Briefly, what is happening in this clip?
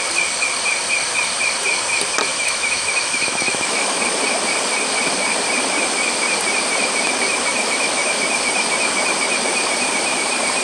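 Night-time insect chorus: a fast pulsing trill with a high steady whine above it. A few brief clicks and scrapes of eating utensils break in.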